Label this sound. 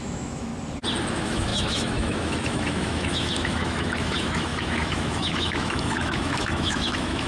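dog licking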